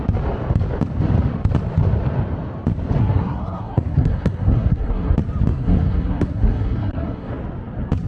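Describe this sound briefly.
Fireworks display.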